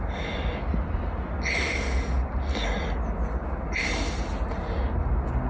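A man breathing heavily while out of breath, with two sharp, noisy breaths about one and a half seconds in and again about three and a half seconds in. A faint low hum comes in near the end.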